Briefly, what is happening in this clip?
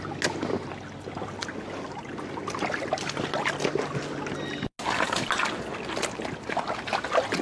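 Shallow stream trickling and splashing over rocks.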